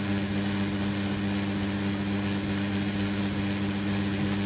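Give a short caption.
Metal lathe running with a steady hum while a boring bar cuts inside the outlet hole of an air compressor pressure switch, boring it out to the root diameter of a 1/4 BSP thread.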